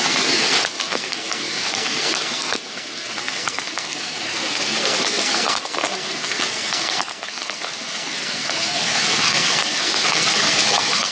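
Rain falling steadily, an even hiss with irregular sharp taps of single drops.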